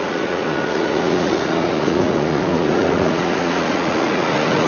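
Loud, steady rumble of aircraft engines running on an airport apron.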